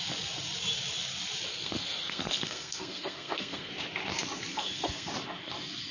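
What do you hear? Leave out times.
Batter-coated pea-pod fritters frying in hot oil: a steady sizzling hiss with scattered crackles and clicks as a steel slotted spoon lifts them out.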